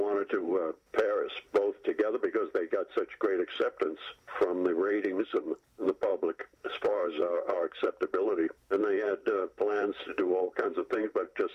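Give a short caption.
A person talking steadily over a telephone line.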